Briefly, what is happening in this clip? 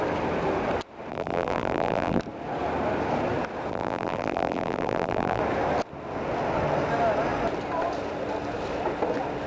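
Murmur of a large crowd massed in a street, many indistinct voices blending with no clear words.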